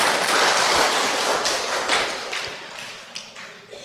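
Audience of children clapping, fading away over the last couple of seconds.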